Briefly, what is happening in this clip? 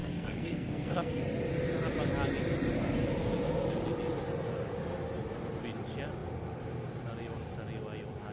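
Road traffic passing on a highway: a steady engine drone.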